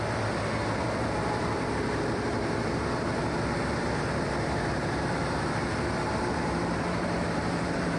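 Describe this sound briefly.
A ship's engine-room generator engine running steadily, a loud, even machinery drone with a low hum that does not change.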